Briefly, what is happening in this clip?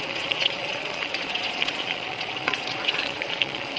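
Coated fish pieces deep-frying in hot oil in a wok: a steady sizzle with constant crackling pops.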